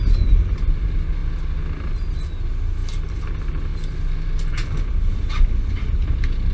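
Small fishing boat's engine and line hauler running with a steady low rumble. A few sharp knocks come from fish and gear being handled on the deck, the loudest about five and a half seconds in.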